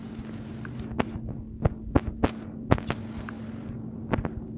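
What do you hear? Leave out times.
Irregular sharp taps on a phone's touchscreen while drawing, about ten in all.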